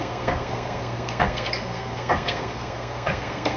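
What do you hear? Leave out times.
Industrial sewing machine turned slowly by hand at its handwheel.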